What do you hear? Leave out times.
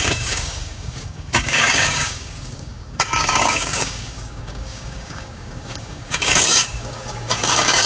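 Metal rake dragged in repeated strokes over dry leaves and concrete paving.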